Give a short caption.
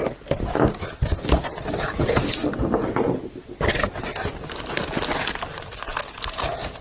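Packing tape on a cardboard box being slit with a knife and torn away.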